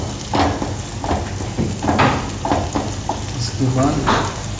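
Wooden spatula stirring and scraping a red chilli and ginger-garlic masala paste that sizzles as it fries in oil in a non-stick frying pan, with about six sharp scraping strokes.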